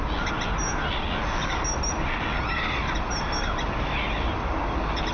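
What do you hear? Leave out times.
Several birds calling in overlapping, chattering calls over a low rumble of wind.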